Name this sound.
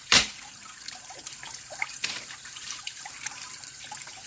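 water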